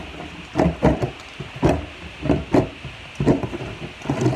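A series of irregular knocks and thumps, roughly one or two a second.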